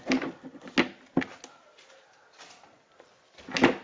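Hard plastic clicks and knocks from a Ford Focus Mk3 air filter cover being handled and seated on its housing: several sharp clicks in the first second and a half, then a louder clatter near the end.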